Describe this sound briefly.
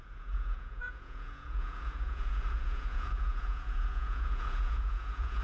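Onboard riding noise from a Piaggio X9 maxi-scooter: heavy wind rumble on the action camera's microphone, with the scooter's engine running steadily underneath.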